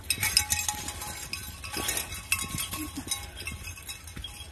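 Footsteps crunching and rustling through dry fallen leaves on a woodland trail, a quick run of crackles and clicks with light metallic jingling mixed in.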